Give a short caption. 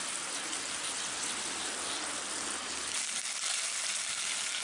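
Hamburger patty sizzling in a hinged hot-sandwich pan over a wood fire, with a few sharp pops.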